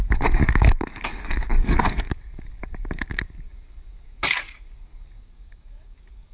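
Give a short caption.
Gunshots from a carbine in an indoor shooting range.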